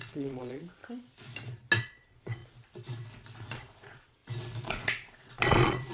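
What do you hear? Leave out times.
A spoon mixing food in a bowl, with scraping and stirring and a few sharp, ringing clinks of spoon against bowl.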